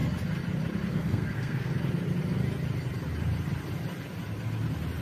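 Motor vehicle engine running steadily close by, a continuous low engine sound.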